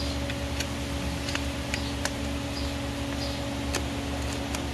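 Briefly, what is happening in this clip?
A hoof knife paring the sole and frog of a horse's hoof: short, irregular scraping cuts and snicks, over a steady low hum.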